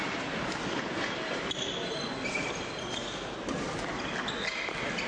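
Badminton rally on a wooden sports-hall floor: short high squeaks of court shoes and sharp clicks of racket strings on the shuttlecock, over a steady background hubbub.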